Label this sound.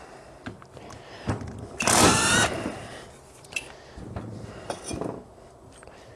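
cordless driver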